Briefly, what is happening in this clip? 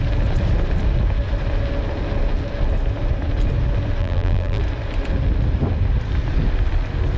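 Wind buffeting the microphone of a handlebar-mounted action camera on a moving e-bike: a loud, steady low rumble, with a faint steady whine running through it.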